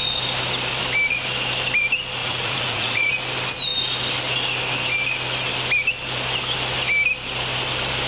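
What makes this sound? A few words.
bird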